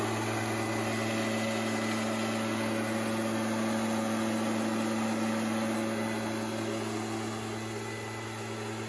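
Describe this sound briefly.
Gas-powered backpack leaf blower running steadily at working throttle, its engine drone mixed with air rushing from the blower tube.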